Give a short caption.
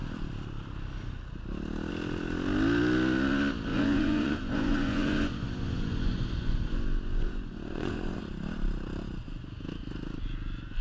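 Honda CRF450 dirt bike's four-stroke single-cylinder engine running under the rider.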